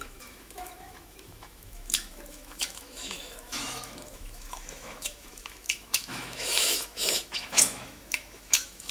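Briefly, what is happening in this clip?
Close-miked eating sounds: wet chewing and mouth smacks while rice and curry are eaten by hand, with scattered soft clicks.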